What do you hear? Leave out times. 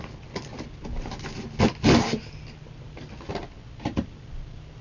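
Cardboard toy box being pulled open and handled: scraping and rustling.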